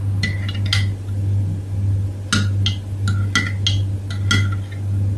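Metal teaspoon clinking lightly against a glass mug of clove-and-linseed drink, about ten faint clinks: a few about half a second in, then a quicker run in the second half.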